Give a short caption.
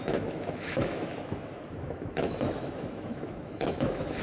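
Many fireworks going off across a neighbourhood.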